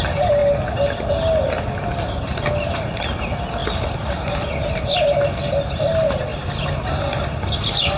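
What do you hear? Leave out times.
Doves cooing over and over in short wavering calls, with scattered high chirps from small birds and a steady low hum underneath.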